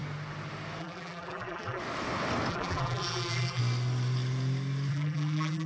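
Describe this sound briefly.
Classic rally car engine coming past close by.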